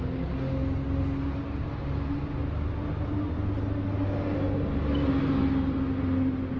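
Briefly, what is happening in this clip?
Street traffic on a busy road: a motor vehicle engine running close by with a steady low hum, under the general noise of the street and passers-by's voices.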